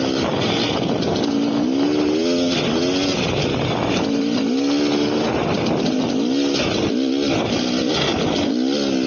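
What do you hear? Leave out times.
GasGas dirt bike engine revving up and falling back over and over as the throttle is worked on and off along the trail.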